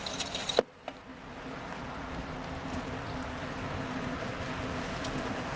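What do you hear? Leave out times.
Wind on the microphone and bicycle tyre noise on wet pavement while riding, growing louder and rumblier as the bike picks up speed.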